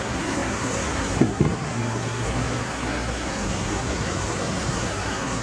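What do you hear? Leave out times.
Road traffic on a city avenue: cars and trucks passing with their engines running, a steady wash of tyre and engine noise.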